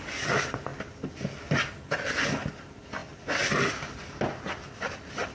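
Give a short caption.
A fork stirring stiff dumpling dough in a bowl.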